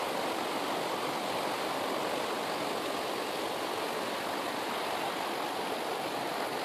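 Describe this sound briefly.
Fast river water running steadily over rocks, a loud, even rushing.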